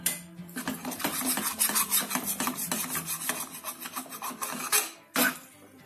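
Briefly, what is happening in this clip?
Metal spatula scraping and stirring spiced mashed potato filling around a stainless steel pan as it is dry-roasted, in quick repeated rasping strokes.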